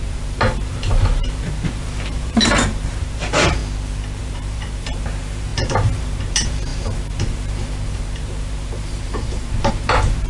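Aluminium strips and a piece of angle iron handled on a bending jig, giving a scattering of short, irregular metallic knocks and clinks.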